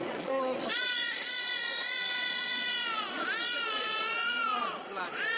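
Infant crying loudly in three wails: a long one of about two seconds starting a second in, a second of about a second and a half, and a short one near the end.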